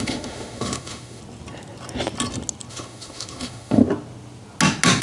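Bolt and steel bracket parts of a mower chute blocker being handled, with faint small metal clicks and rubbing as they are lined up, then a quick run of sharp metallic clicks near the end.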